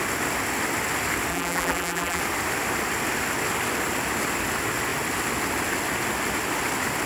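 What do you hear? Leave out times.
Floodwater rushing steadily over a submerged concrete low-water crossing and spilling off its edge, a strong current still too fast to cross.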